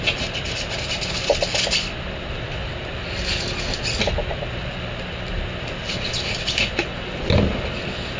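Utility knife blade cutting and scraping through rigid foam insulation board, a string of faint scratchy rasps and ticks. One sharp click near the end.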